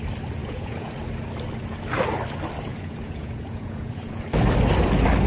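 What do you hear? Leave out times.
Outdoor ambience over open sea water: a steady low hum with a faint wash of water and wind.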